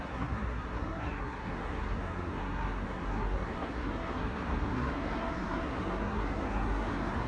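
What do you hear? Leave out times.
Steady road traffic: cars driving past on a multi-lane road.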